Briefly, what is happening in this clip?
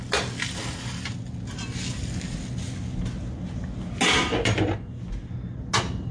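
Scattered metal clicks and clanks of a GE electric stove's coil burner element being handled and set into its chrome drip pan.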